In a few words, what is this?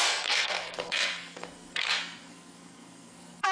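book impact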